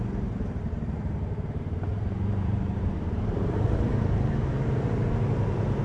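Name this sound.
motor scooter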